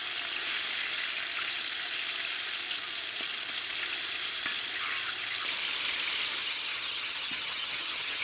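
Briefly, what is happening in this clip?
Batter-coated chicken drumsticks deep-frying in hot oil in a large kadai: a steady sizzle and bubbling hiss.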